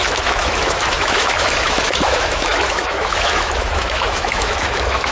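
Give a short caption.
Water sloshing and lapping at a stony lakeshore as a man wades in and dips a waterskin, with scattered clicks of footsteps on pebbles.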